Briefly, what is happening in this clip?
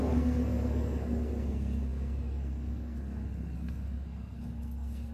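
A motor vehicle passing by.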